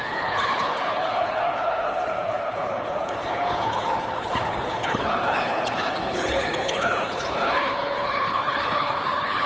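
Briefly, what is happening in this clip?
A basketball being dribbled and bouncing on a hardwood court during play, with players' voices calling out over it.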